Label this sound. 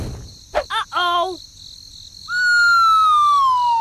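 whistle tone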